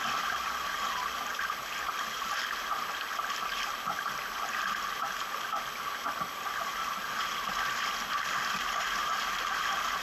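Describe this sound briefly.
Water rushing and splashing along a sailing catamaran's hull as it moves under sail.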